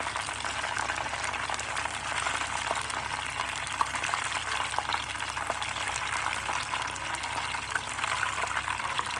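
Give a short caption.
Battered fritters deep-frying in hot oil.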